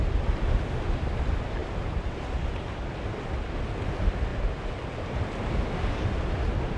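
Sea waves washing and breaking against a rocky shore, a steady rush of surf, with wind buffeting the microphone in an uneven low rumble.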